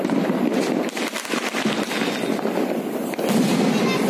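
Diwali fireworks crackling: a dense, continuous run of small pops and cracks, swelling louder about three and a half seconds in.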